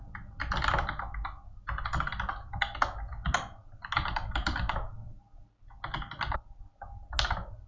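Typing on a computer keyboard: quick runs of keystrokes with short pauses between them, thinning out to a few single key presses in the last couple of seconds.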